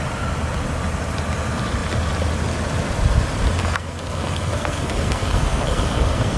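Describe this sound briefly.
Steady noise of a minivan idling at the curb, heard from outside.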